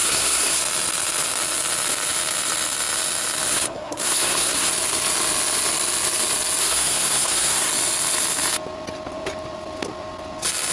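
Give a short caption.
Electric arc welding on air boxes.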